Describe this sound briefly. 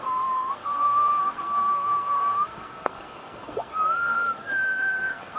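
A person whistling a slow tune, one clear note at a time, with held notes and short pauses between phrases.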